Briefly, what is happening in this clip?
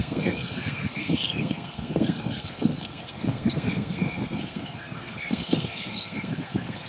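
Birds calling: scattered short high chirps over a dense, irregular run of lower, rougher honking calls.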